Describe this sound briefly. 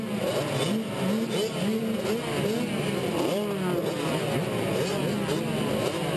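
A row of youth motocross minibikes revving at the starting gate, many engines rising and falling in pitch over one another without a break.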